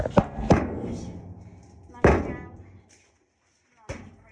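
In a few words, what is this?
phone handling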